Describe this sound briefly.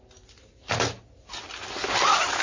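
Things being handled on a desk: a backpack rummaged and items set down, with a string of knocks and thunks and some rustling between them.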